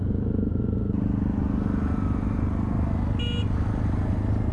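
Motorcycle engine running steadily at low speed, with one short, high beep of a vehicle horn about three and a half seconds in.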